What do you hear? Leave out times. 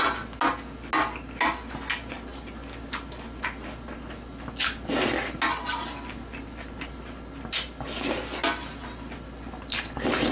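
A metal spoon clinking and scraping against a stainless-steel pot as rice in soup is scooped up and eaten, in sharp irregular clicks with a few longer scraping sounds.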